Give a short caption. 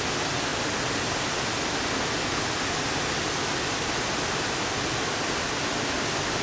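A large waterfall pouring into its plunge pool: a steady, even rush of falling water that does not change.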